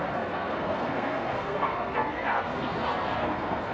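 Steady murmur of a ballpark crowd talking in the stands, with a few short, sharp calls standing out about two seconds in.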